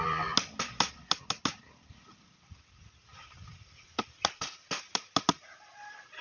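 Hammer driving nails along the pond's edge, fixing a bamboo strip over the plastic liner: two runs of quick sharp knocks, about six in each, a few seconds apart.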